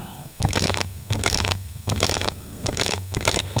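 Percussive sample loop playing from a Roland SP-404MKII sampler: a string of short, hissy percussion hits in an uneven, clustered rhythm over a faint low hum.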